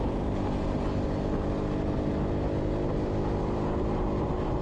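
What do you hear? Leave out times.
Yamaha XSR125's single-cylinder four-stroke engine running at a steady cruise.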